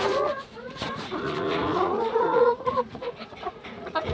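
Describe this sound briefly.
A flock of hens clucking and calling over one another, many overlapping drawn-out calls throughout: hungry hens waiting for their morning feed.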